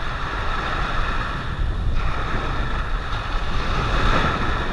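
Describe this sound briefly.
Small waves breaking and washing up a sandy beach.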